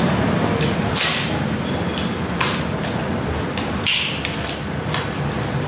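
A person slurping instant noodles and chewing with the mouth open, with several short, sharp slurps.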